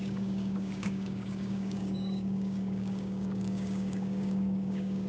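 Bow-mounted electric trolling motor on a fishing kayak running with a steady, even hum.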